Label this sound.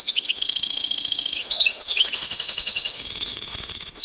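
songbird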